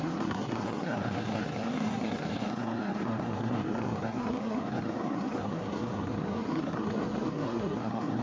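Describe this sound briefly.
The 12 hp Briggs & Stratton Industrial/Commercial engine of a 1999 Murray rear-engine riding mower, running steadily at an even pitch while mowing.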